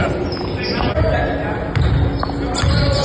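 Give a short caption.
A basketball bouncing on a hardwood gym floor during play, with players and onlookers calling out, all echoing in a large gymnasium.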